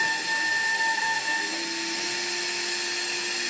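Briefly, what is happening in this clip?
CNC wood router carving.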